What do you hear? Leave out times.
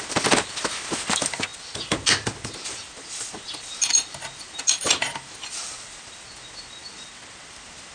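Hands handling parts of a 50cc scooter: scattered clicks, knocks and short rattles.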